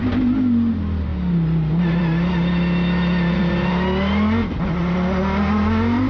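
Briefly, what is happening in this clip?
Audi S2 R Quattro's turbocharged 2.2-litre five-cylinder engine, heard from inside the cockpit, revving hard: its pitch climbs and drops again and again as the car pulls through the gears and lifts for corners.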